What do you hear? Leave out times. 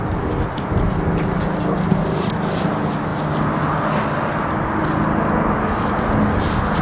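Footsteps crunching on loose gravel under steady wind noise.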